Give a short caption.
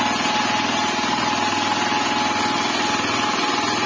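Small engine of a walk-behind power weeder running steadily while working a sugarcane furrow.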